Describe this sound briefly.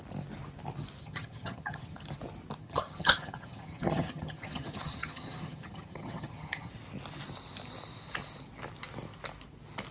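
Two pugs play-biting on a bed, one mouthing at the other's head, with soft nibbling and scuffling sounds and scattered small clicks.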